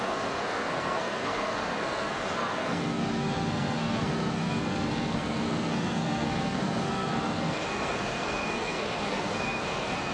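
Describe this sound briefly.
Carbon-fibre production machinery running: a steady industrial noise with a constant hum.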